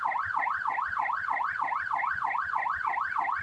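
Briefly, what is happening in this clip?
Australian police car siren in a fast yelp.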